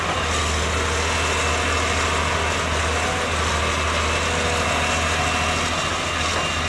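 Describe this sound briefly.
Caterpillar 320C excavator's six-cylinder diesel engine running steadily while the arm works through brush and trees.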